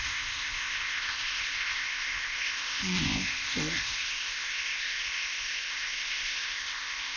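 Masala-coated snoek pieces shallow-frying in hot oil in a stainless steel pan, a steady, even sizzle.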